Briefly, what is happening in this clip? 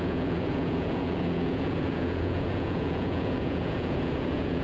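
Cessna 152's four-cylinder Lycoming engine and propeller droning steadily in cruise, heard loud from inside the cockpit, with a constant engine hum over a rushing noise.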